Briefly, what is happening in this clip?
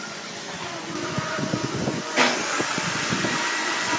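Steady background rumble.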